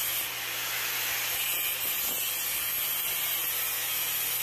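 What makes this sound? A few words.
angle grinder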